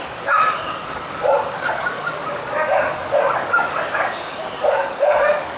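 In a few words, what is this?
dog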